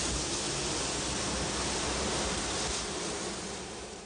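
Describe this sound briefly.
Hurricane wind and driving rain on a camcorder microphone.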